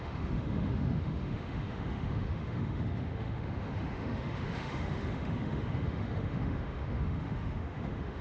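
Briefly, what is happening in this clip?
Motor scooter underway, its engine running under a steady rush of wind and road noise.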